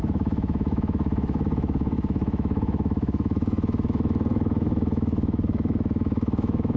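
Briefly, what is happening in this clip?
Honda CRF 450L's single-cylinder four-stroke engine running at steady revs while riding a dirt track.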